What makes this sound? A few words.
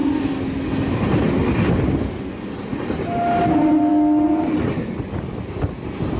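passing train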